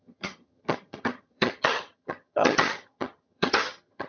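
Hard plastic clicks and knocks from a Meiho VS-7055N tackle box as its carry handle is swung down and the box is handled: a quick, irregular series of about ten sharp strokes.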